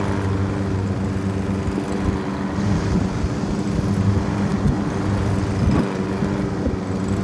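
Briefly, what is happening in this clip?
Lawn mower engine running steadily while mowing grass, with scattered sharp ticks over its drone.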